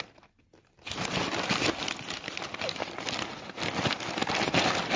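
Plastic bag crinkling and rustling as it is handled right at the microphone, starting about a second in.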